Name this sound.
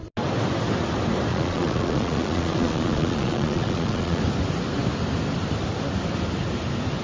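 waterfall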